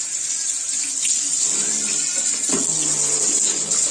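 Kitchen tap running steadily into a plastic colander of chopped leeks and carrots, the water splashing over the vegetables as they are rinsed.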